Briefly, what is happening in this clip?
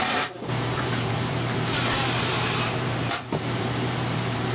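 Cordless drill-driver running in short bursts, its motor whine rising and falling as it speeds up and slows, while drilling and driving screws into pine boards. The bursts are broken by several abrupt cuts.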